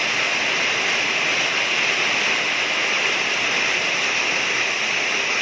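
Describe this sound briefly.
Heavy rain falling steadily on a corrugated carport roof, with water pouring off the roof edge.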